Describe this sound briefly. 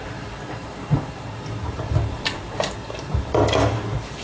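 Pieces of salt cod being rubbed with lime by hand in a stainless steel bowl.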